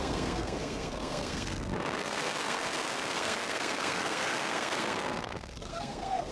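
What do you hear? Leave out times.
Jump plane's engine running steadily under wind noise in the cabin.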